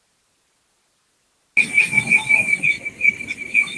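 Dead silence for nearly two seconds while the call audio is cut for a sound check. Then the microphone comes back in abruptly, carrying a steady, high-pitched trilling tone over faint room noise.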